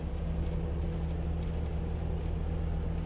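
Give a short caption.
Crown Coach bus's mid-mounted Big Cam Cummins turbo diesel running steadily while cruising, a low, even drone.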